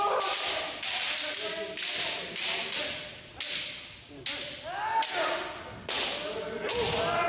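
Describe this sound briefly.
Kendo practice with bamboo shinai: an overlapping run of sharp cracks as the swords strike armor, mixed with stamping feet on the wooden gym floor.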